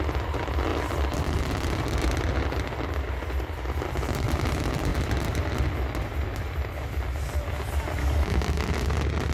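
Aerial fireworks going off: many sharp bangs and crackling pops in quick succession over a steady low rumble, thinning out near the end.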